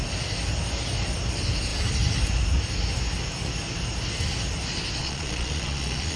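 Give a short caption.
Outdoor night ambience: a steady low rumble.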